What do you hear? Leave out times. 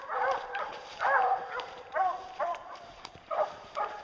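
A pack of English hounds barking and baying at a treed black bear, in quick runs of overlapping barks with short lulls between them.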